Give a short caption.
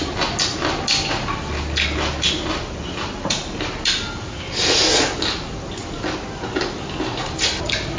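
Close-up eating sounds.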